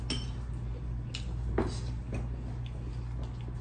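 A fork clinking and scraping against a bowl while eating: a few separate clinks, the loudest about one and a half seconds in, over a steady low hum.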